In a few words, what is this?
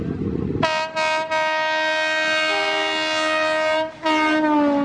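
train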